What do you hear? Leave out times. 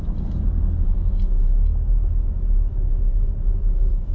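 Car cabin rumble from road and tyre noise while driving slowly, with the engine's tone rising and falling.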